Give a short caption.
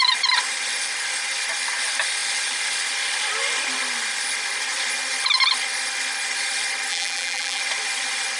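Hot air rework station blowing at full airflow while preheating a phone logic board, a steady hiss. Six short high chirps sound over it.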